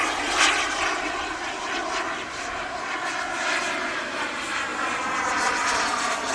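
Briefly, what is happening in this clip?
Kerosene-burning model jet turbine in an RC T-45 Goshawk at takeoff power.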